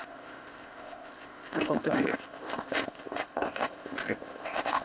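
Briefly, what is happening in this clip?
Hands-on work on steel hydraulic cylinders and hose fittings: irregular metallic clicks, knocks and clatter.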